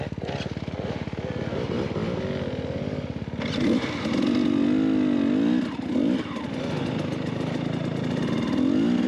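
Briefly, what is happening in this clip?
Dirt bike engine being ridden off-road, its pitch rising and falling over and over as the throttle is opened and shut.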